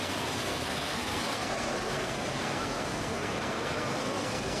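Steady rushing hiss of a fountain's water splashing into its basin. About one and a half seconds in, the hiss turns duller, leaving a general outdoor city hum.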